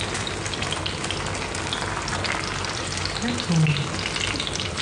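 Tofu skin sheets sizzling and crackling as they fry in hot oil in a pan, moved about with chopsticks and a wooden spatula. The crackling grows louder near the end.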